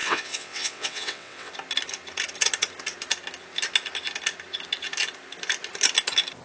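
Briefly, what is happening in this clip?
Irregular small clicks and taps of hands handling and pressing together a 3D-printed plastic mount and aluminium extrusion frame parts, over a faint steady hum.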